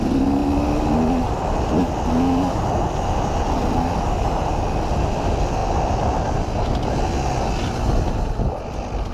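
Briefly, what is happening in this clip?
KTM 250 EXC two-stroke enduro motorcycle engine being ridden off-road, its revs rising and falling with the throttle.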